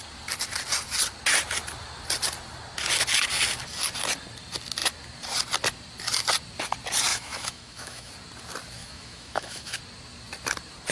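Small hand trowel scraping and digging through dry clay soil in quick, irregular strokes, with a quieter spell of only a few strokes about seven and a half seconds in.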